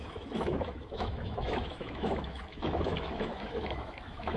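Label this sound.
kayak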